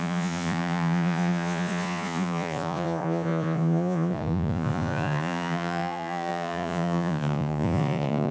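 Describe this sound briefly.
Subaru Impreza rally cars' turbocharged flat-four engines revving hard as they accelerate through a stage, the note climbing and dropping with each gear change.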